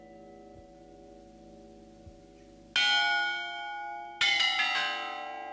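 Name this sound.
church bell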